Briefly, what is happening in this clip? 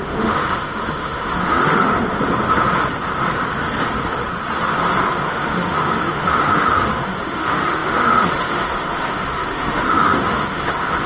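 Windsurf board sailing over water.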